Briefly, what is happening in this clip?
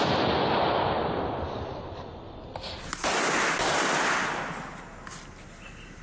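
Small match-head firecrackers going off: a sharp crack.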